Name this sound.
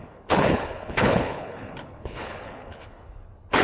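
gun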